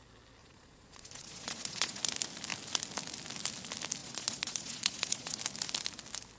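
Brush fire of dry branches and leaves crackling, with dense, irregular sharp snaps and pops over a hiss. It starts about a second in and stops suddenly about a second before the end.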